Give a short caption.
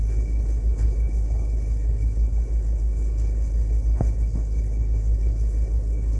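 A steady low rumble.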